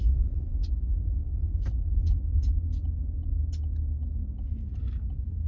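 Steady low rumble of a moving car heard from inside the cabin, with a handful of sharp clicks between about a half and three and a half seconds in.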